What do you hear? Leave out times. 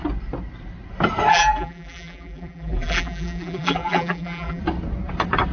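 Scattered clicks, knocks and a brief clatter of items being handled in a small campervan kitchen.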